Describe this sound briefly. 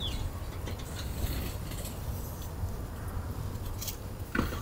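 Grey stray cat purring steadily as its head and neck are stroked, with a couple of short, faint bird chirps.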